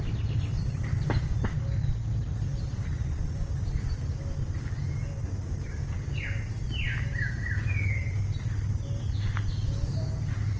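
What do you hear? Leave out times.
Wild birds chirping in quick series of high notes, in three bouts.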